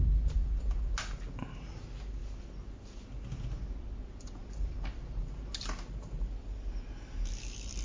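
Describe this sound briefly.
Water in a bucket sloshing and dripping as a fishing lure with fins is handled and set in to float.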